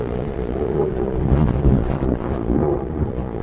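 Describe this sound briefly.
F-22 Raptor jet engines heard in three shots that cut abruptly from one to the next. First comes a distant jet on afterburner, a low rumble with slowly shifting pitch.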